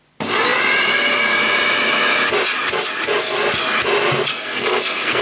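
Goblin GCV301W bagless cylinder vacuum cleaner switched on with only the hose fitted. It comes on about half a second in at full power, with no soft start, and runs quite noisily with a high whine. In the second half the sound flutters and dips briefly several times.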